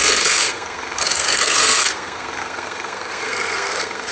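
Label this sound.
wood lathe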